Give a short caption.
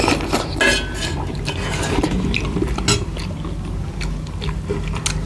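Metal spoon scraping and clinking now and then on a stainless steel plate, with soft chewing of milk-soaked rice between the strokes.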